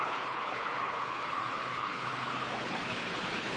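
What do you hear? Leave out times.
Metro-North electric commuter train running on the rails.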